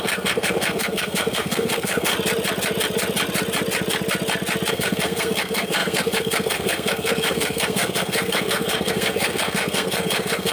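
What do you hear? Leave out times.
Small petrol engine running steadily with a fast, even beat, belt-driving a chaff cutter (toka) as green fodder is fed in and chopped.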